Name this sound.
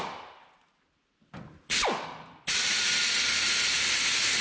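air drill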